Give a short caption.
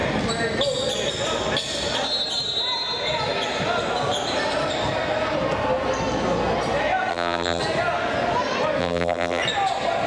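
Basketball game sounds in a gym: a ball bouncing on the hardwood floor under indistinct shouting and chatter from players and spectators, echoing in the large hall.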